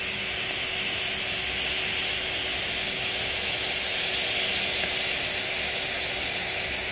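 Steady hiss and sizzle of a dripping atomizer's dual Kanthal coil at 0.42 ohms firing through one long drag of about eight seconds, with air drawn through it. A sharp click at the start; the hiss cuts off just before the end.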